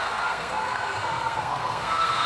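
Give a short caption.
Gymnasium ambience during a volleyball match: spectators and players chattering in a large echoing hall, with short high sneaker squeaks on the hardwood court and a volleyball being bounced.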